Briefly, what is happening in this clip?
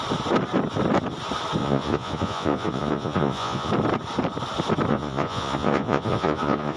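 Passenger express train running at speed, about 110 km/h, heard from its open doorway: a steady rush of wind on the microphone over the rapid rattle and clatter of the coach and its wheels on the rails.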